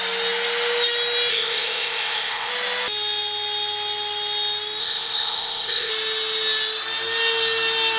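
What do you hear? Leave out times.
A random orbital sander runs steadily on a slatted wood panel.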